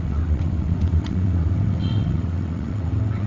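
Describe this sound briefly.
Cats meowing for food.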